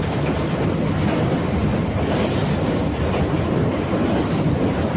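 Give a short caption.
DEMU (diesel-electric multiple unit) train running along the track: a loud, steady rumble of wheels on rail, with scattered clicks and short high squeals.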